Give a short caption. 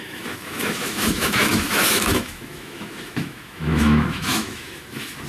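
Cardboard box and packing material being handled: irregular scrapes, rubs and crinkles as flaps are pushed aside and foam and bubble-wrapped parts are moved about.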